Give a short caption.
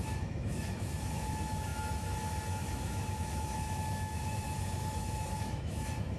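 AGE-30 diesel locomotive running at about 100 km/h, heard from its cab: a steady low rumble.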